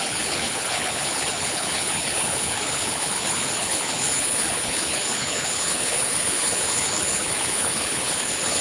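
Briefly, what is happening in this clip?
Steady outdoor background noise, an even hiss.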